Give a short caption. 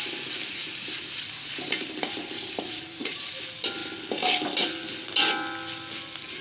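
Vegetables frying in oil in a stainless steel wok, sizzling steadily while a metal slotted spatula scrapes and taps against the wok to stir them.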